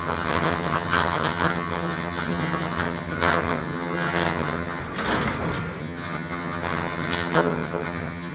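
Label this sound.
excavator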